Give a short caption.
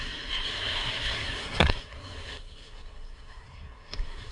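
Snowboard sliding and carving down a groomed slope, its edges scraping over the snow in a steady hiss that swells and fades with each turn.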